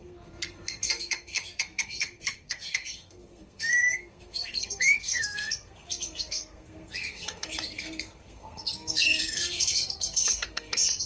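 Alexandrine parakeet calling: a quick run of short chirps, two rising whistles, then harsh screeching squawks near the end.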